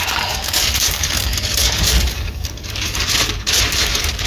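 Clear plastic cover film on a diamond painting canvas crinkling and rustling in irregular bursts as it is handled and smoothed back down over the sticky adhesive.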